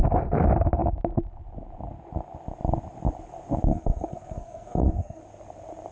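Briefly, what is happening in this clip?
Sound picked up by a submerged camera in its waterproof housing.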